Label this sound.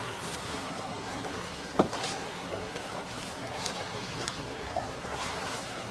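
kayak paddle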